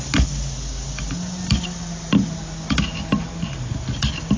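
Folding knife blade cutting and prying chips out of a walnut rifle stock: a series of sharp, irregular clicks, about two a second, over a faint low hum.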